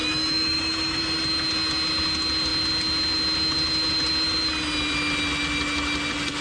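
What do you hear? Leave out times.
RIDGID cordless drill spinning a RIDGID PowerSpin+ drain snake's cable into a clogged drain pipe.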